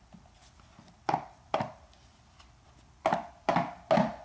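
Five sharp taps in two groups, two and then three, as a small rigid cardboard box is knocked against the hand to work it open.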